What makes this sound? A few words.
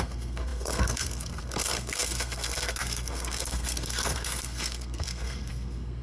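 card pack wrapper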